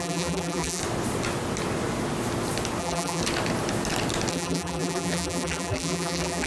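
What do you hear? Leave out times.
Thin polythene sheet crinkling and crackling in short, scattered bursts as it is peeled off a soft pressed potato papad and handled, over a faint steady hum.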